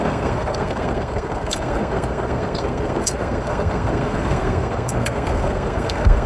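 Steady hum inside a car's cabin, with a few short sharp clicks.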